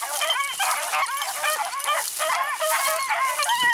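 A pack of beagles baying and yelping without a break, many voices overlapping, as they run a rabbit's trail.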